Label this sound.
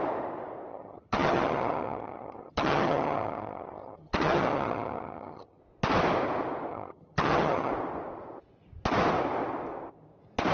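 handgun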